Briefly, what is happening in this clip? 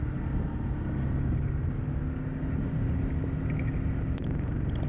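Motorcycle engine running steadily under way, heard from on the bike.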